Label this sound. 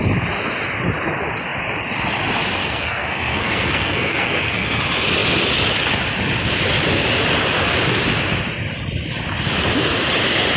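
waves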